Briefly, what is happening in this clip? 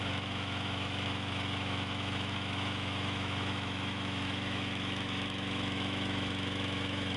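Briggs & Stratton 675 Series single-cylinder engine on a Troy-Bilt 21-inch push mower, running steadily at speed. The note holds even with no surging, and the carburetor has just been cleaned.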